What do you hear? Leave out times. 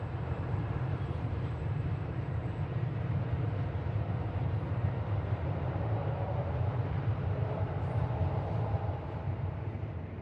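Diesel locomotives passing: a deep engine rumble mixed with broad running noise.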